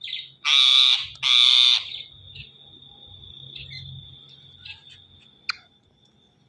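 Indian ringneck parakeets calling: a few short chirps, then two loud harsh screeches back to back about half a second in. A faint, thin, high steady whistle lingers for several seconds afterwards, broken by a single sharp click.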